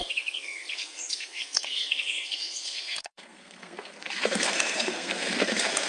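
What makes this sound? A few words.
frog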